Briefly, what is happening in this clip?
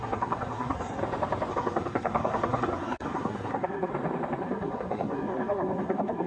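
Mil Mi-10 flying-crane helicopter carrying a slung tower section, its rotor blades beating in a fast, steady rhythm.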